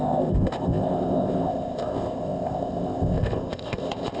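Steady rustling rumble of a body-worn camera rubbing against clothing, then from about three and a half seconds in a quick, irregular run of sharp clicks and snaps.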